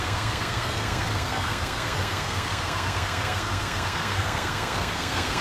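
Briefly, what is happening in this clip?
Steady hiss of rain and rushing floodwater running through a flooded street.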